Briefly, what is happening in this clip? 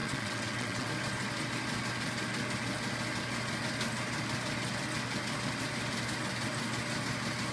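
Polarvision movie player running.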